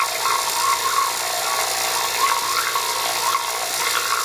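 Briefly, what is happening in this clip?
Steady high-pitched whirring hiss from a homemade high-voltage discharge tube rig in operation.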